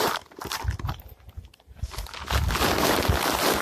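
Close rustling and crunching of camera handling against clothing, in two spells with a quieter gap of about two seconds between them.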